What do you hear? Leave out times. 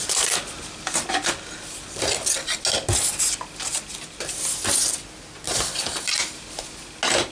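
Paper craft materials being handled on a work table.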